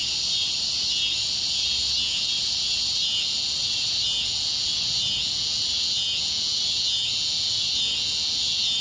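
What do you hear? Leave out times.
Dense chorus of cicadas, katydids and crickets, a steady high-pitched buzzing and trilling.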